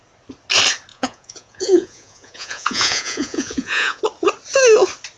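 Two young men laughing and giggling in short breathy bursts, with one longer wavering laugh about four and a half seconds in.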